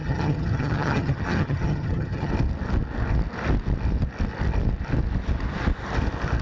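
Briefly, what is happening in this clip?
Steady, loud wind noise on the microphone of a camera mounted on a bicycle riding at speed, a low rushing rumble with no clear break.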